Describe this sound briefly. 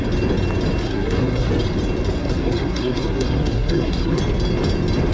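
Coal train's hopper cars rolling past close by: a loud, steady rumble of steel wheels on rail.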